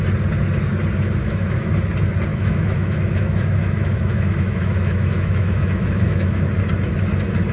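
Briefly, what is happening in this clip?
Diesel engine of a Hitachi ZX210 amphibious excavator running steadily as the machine travels on its pontoon tracks, a continuous low hum.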